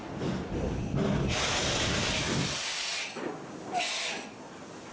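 Steam tram locomotive letting off steam: one loud hiss about one and a half seconds in that lasts nearly two seconds, then a shorter burst about four seconds in.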